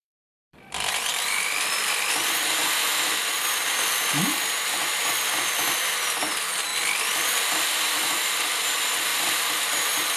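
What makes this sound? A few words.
electric drill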